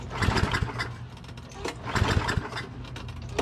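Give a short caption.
Craftsman push mower's Tecumseh 6.75 engine being pull-started.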